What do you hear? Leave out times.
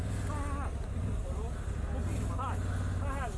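CFMoto 1000 ATV's V-twin engine running steadily at low revs as the quad crawls up a steep, rutted dirt gully. Faint voices call out over the engine.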